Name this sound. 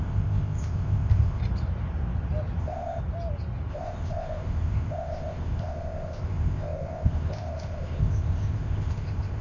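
bird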